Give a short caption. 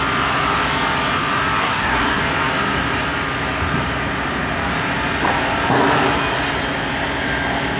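Woodworking saw machines running steadily with a constant hum, broken by a few brief knocks as timber is fed through.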